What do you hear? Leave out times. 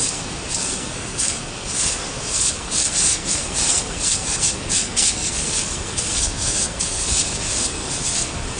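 Straw corn broom brushing sand off a horse's coat.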